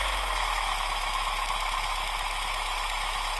Engine Start
a DIY surface microphone pressed up against a Mazda 3 engine and starting it up. Sounds quite thin compared to if it was recorded off the surface.
engine, vibrate, vibrating